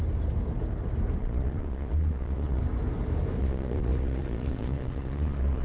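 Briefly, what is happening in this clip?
A car's road and engine noise heard from inside the cabin while driving: a steady low rumble.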